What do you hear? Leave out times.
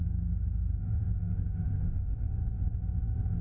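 Chevy Camaro SS's LS V8, fitted with long-tube headers and an SLP Loudmouth exhaust, running steadily under light throttle at low rolling speed, a deep even rumble with no hard revving.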